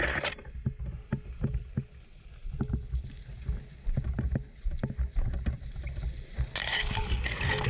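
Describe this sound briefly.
Motorcycle engine revving and easing off again and again.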